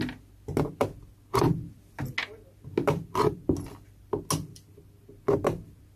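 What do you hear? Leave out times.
Steel end-cutting pincers gripping and levering old nails out of a leather shoe's heel seat: a long run of sharp, irregular clicks and knocks.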